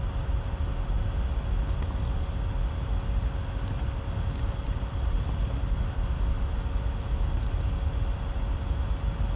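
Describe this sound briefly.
Steady low hum of room background noise, with scattered runs of faint clicking from keys being typed on a computer keyboard.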